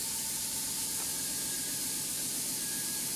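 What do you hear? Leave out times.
A Giddings & Lewis RT1250U horizontal boring mill running, a steady machine noise with a strong hiss.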